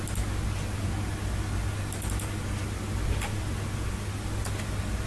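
Computer mouse and keyboard clicks: a few scattered single clicks, a quick run of keystrokes about two seconds in, and the sharpest click near the end, over a steady low hum.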